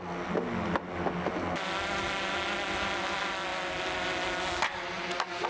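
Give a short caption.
Quadcopter drone's propellers humming steadily in flight.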